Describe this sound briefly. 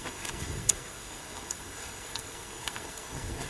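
A 10 mm wrench working the clamp nut on a car battery's positive terminal.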